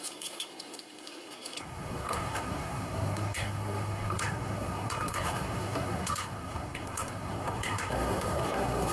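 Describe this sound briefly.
Metal scraper scraping old gasket sealant off the valve-cover mating flange of a Honda GCV190 engine's cylinder head, a scratchy rasping with many small ticks.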